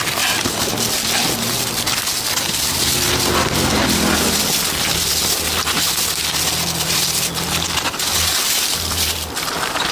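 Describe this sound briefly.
Knife cutting and scraping through the charred, crisp skin and meat of a charcoal-roasted crocodile on a wooden board.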